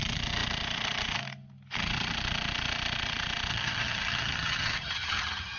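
Makita cordless impact wrench hammering as it undoes a wheel bolt, in two runs: a short one of just over a second, then a longer one of about three seconds after a brief pause.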